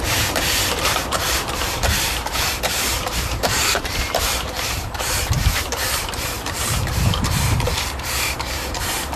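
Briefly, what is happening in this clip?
Hand-pump flit sprayer worked in quick repeated strokes, each stroke giving a short hiss of fine mist.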